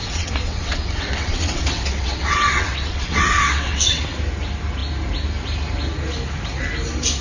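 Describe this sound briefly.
Garden birds chirping, with crows cawing in short runs of repeated calls several times, over a steady low hum.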